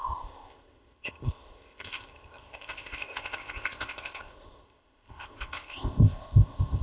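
Rustling and scratching of a small Maggi seasoning sachet as it is opened and its powder is shaken into a steel pot, followed near the end by a few dull thumps.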